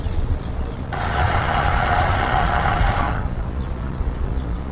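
A heliostat's small electric gear motor runs for a little over two seconds, driving the mirror to a new aim. It is a steady whir that starts and stops abruptly.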